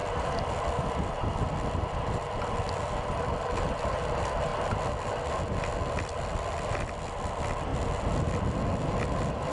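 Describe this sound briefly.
Steady rush of wind over a bike-mounted action camera's microphone as a road bike is ridden at speed, mixed with tyre noise on wet asphalt.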